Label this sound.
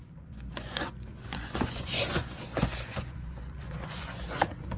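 bubble wrap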